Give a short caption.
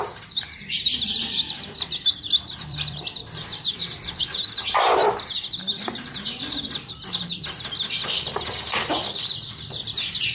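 Chicks peeping in a steady run of short, high-pitched chirps, while the mother hen gives a few low clucks now and then.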